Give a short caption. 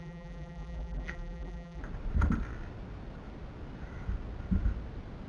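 Scattered light clicks and a few dull knocks.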